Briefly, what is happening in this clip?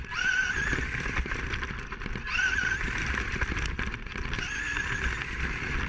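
RC race car's electric motor heard from a camera mounted on the car.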